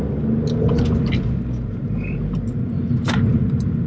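Fiat Abarth 500's turbocharged 1.4-litre four-cylinder engine running steadily as the car drives along, heard from inside the cabin. A few light clicks come about a second in, and a sharper one a little past the middle.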